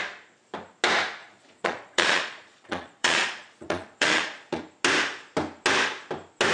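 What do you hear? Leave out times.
Plastic hammer striking a wooden block held against a window panel, tapping the panel back into its frame.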